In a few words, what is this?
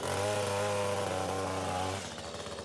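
hedge trimmer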